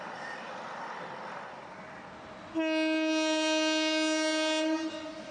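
Electric locomotive's air horn sounds one steady blast of about two seconds, starting abruptly halfway through, over the faint running noise of an approaching train.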